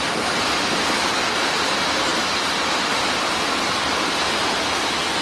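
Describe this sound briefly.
Covered sliding-wall freight wagons of a passing freight train rolling by close at hand: a loud, steady rumble and rattle of wheels on rail.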